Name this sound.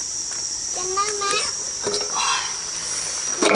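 wok cooking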